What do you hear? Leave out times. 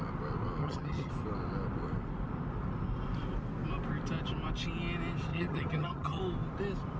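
Steady low rumble of engine and tyre noise heard inside a moving car's cabin.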